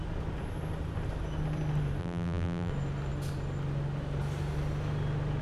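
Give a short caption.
Diesel engine and drivetrain of an Alexander Dennis Enviro200 single-deck bus heard from inside the passenger saloon. The engine holds a steady drone.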